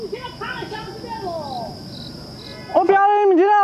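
Crickets chirring steadily in the undergrowth, with a faint voice calling in the distance. About three seconds in, a man's loud, drawn-out shouting voice cuts in over them.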